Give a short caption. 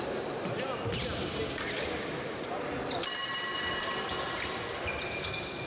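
Echoing large-hall ambience: scattered sharp knocks and ringing metallic clanks, with distant voices.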